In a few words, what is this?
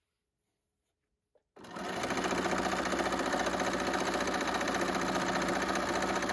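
sewing machine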